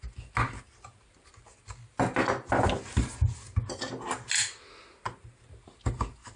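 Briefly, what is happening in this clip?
A screwdriver prying and scraping at the hard plastic housing of a CCS charging connector, with scattered clicks and knocks.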